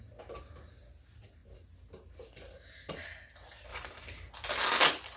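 Small rustles and light taps of hands on a cardboard box, then a loud rip of clear packing tape being peeled off it about three-quarters of the way through.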